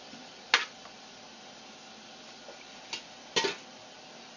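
A wooden spatula knocking against a metal pot and a plastic container while simmered clams are scraped out: one sharp knock just under a second in, then two more close together a little past three seconds, over a faint steady hiss.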